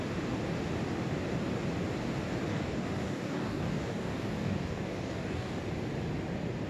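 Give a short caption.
Pacific Ocean surf breaking offshore and washing up a flat sand beach on an incoming tide: a steady wash of wave noise with no single crash standing out.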